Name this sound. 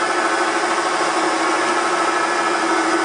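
wood lathe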